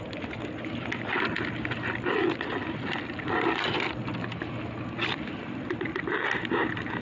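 A speared belawis fish is pulled off a spear shaft into a plastic bucket of live crabs: scraping and knocking against the bucket, scattered sharp clicks, and a few short rustling, flapping bursts.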